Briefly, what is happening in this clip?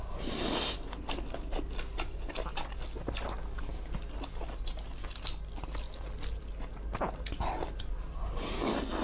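Close-miked eating of glass noodles and dumplings: steady wet chewing and lip-smacking clicks, broken several times by loud noisy slurps as mouthfuls of noodles are drawn in.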